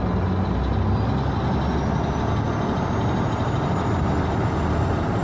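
Canal boat's engine running steadily under way, with water rushing past the hull. A faint high whine slowly rises in pitch through the second half.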